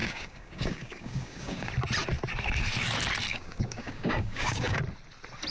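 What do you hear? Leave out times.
Cedar branches and twigs scraping and rustling against a wet Gore-Tex rain jacket and the camera, with the rain gear swishing and a few knocks, as a canoeist pushes through overhanging boughs at the canoe's side.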